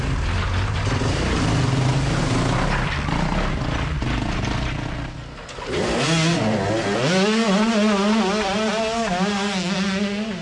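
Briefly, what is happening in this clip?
Dirt bike engines revving as riders splash through a shallow creek crossing, with water spraying.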